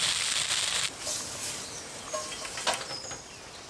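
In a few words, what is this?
frying eggs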